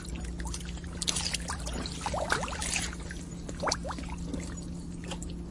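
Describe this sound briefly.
Lake water bubbling and gurgling at the shoreline, with many small irregular plops and splashes over a steady low hum.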